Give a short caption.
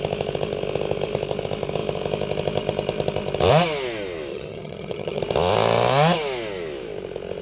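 Two-stroke chainsaw mostly idling while bucking a cherry log, revved up and back down in short throttle blips several times.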